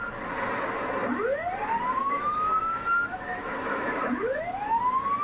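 A patrol ship's alarm siren wailing in repeated rising sweeps, each climbing for about two seconds and starting again about every three seconds, as the ship collides with a fishing trawler. It is heard through a TV set's speaker.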